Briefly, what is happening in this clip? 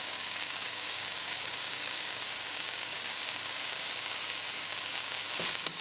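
Diced boneless chicken, onion, ginger and green chilli sizzling in oil in a nonstick frying pan, a steady hiss.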